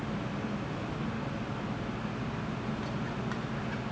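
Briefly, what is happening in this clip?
Steady fan hum and hiss of kitchen ventilation, with a few faint light taps now and then.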